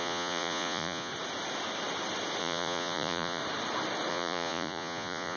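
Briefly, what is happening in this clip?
Bow-echo thunderstorm winds, over 75 mph, with wind-driven rain, heard as a loud, steady rushing noise that swells and eases, as gusts buffet a phone's microphone.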